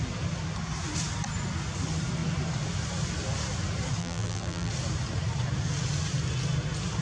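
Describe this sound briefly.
Steady low outdoor rumble with indistinct distant voices, broken by a couple of faint sharp clicks.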